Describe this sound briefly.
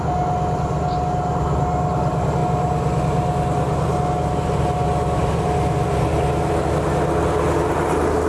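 A level-crossing warning alarm sounds a steady tone while an SRT Alstom diesel-electric locomotive with an MTU engine, number 4146, approaches at low speed with a passenger train.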